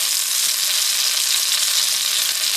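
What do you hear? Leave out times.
Hot oil sizzling steadily in a skillet as folded bean-and-cheese tortillas shallow-fry.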